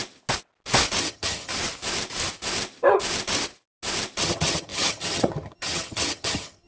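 A dog barking in a rapid run of short, sharp barks, with a brief pause about three and a half seconds in.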